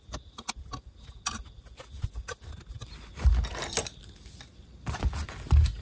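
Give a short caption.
Intermittent small clicks, rustling and knocks of objects being handled.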